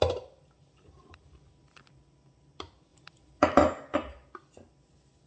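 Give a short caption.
A spatula and utensils knocking and scraping against a mixing bowl as flour is added to the water and stirred in.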